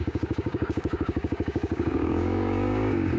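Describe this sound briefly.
Kawasaki KLX300 dirt bike's single-cylinder four-stroke engine running on a trail ride, its revs rising and falling repeatedly as the throttle is worked.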